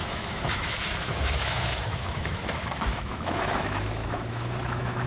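Skoda Kodiaq SUV driving away slowly over a rocky track, its engine and tyres heard with wind on the microphone. A low engine hum holds steady from about three and a half seconds in.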